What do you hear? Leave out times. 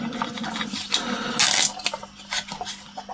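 A nylon cable tie being worked around a lamp's electrical cable and pulled tight against a wooden base: scraping and handling noises.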